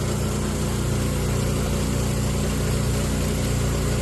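Gasoline DC generator set's engine running at a steady speed while it charges a lithium battery bank.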